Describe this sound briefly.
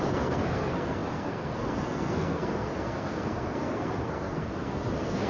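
Small ocean waves breaking and washing up a sandy beach, with wind on the microphone.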